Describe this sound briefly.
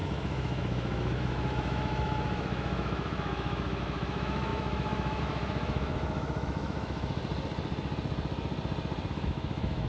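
Tractor engine running steadily with a fast, low chugging while it pulls a roller through a flooded rice paddy.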